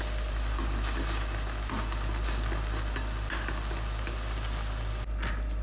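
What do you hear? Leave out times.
Water boiling hard under blocks of instant noodles in a steel pan.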